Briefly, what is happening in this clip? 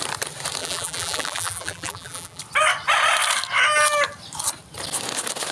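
Crunchy snack sticks being bitten and chewed close up, with dense crackling crunches.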